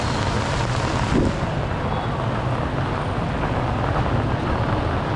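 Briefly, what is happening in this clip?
Heavy rain falling on a wet street, mixed with the rumble of motor traffic, tricycles and cars, passing on the wet road.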